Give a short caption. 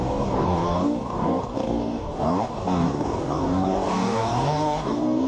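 Dirt bike engine heard up close from the rider's own machine, revving up and falling back over and over as the rider accelerates, shifts and slows.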